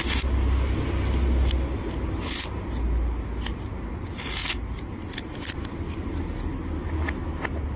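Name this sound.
Lego bricks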